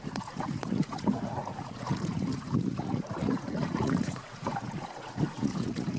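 Water sloshing and lapping against a canoe's hull as it is paddled, in irregular surges, with wind on the microphone and a few sharp taps.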